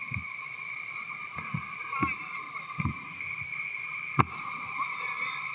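Whitewater rapids rushing around an inflatable raft, a steady muffled rush, with several dull knocks and one sharp knock about four and a half seconds in.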